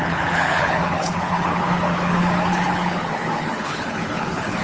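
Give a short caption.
Road traffic passing.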